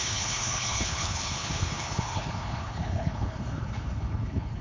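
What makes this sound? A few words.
frying oil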